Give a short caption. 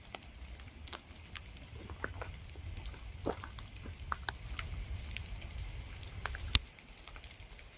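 Light rain in a forest: scattered, irregular drips and raindrops ticking over a soft hiss.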